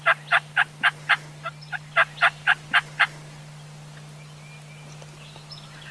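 Turkey yelping: two runs of short, sharp yelps at about four a second, stopping about three seconds in.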